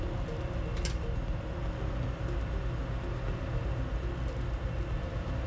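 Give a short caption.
Steady drone of a ship's machinery space, with a strong low rumble under a faint steady whine.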